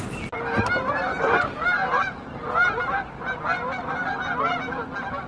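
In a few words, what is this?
geese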